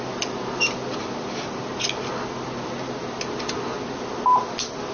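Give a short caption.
Small metal clicks and taps of an Allen wrench and steel bolt parts being handled while a Savage Edge rifle bolt is put back together. About eight irregular clicks.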